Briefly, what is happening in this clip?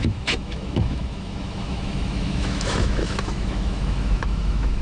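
A broom sweeping and scraping snow and ice off a pickup truck's windshield, heard from inside the cab.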